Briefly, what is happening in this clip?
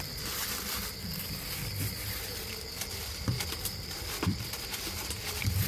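Kitchen knife cutting through red dragon fruit, with scattered soft cuts and light knocks of the blade and fruit, over a steady high chirring of insects.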